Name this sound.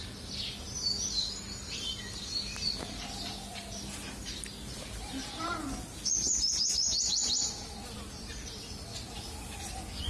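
bird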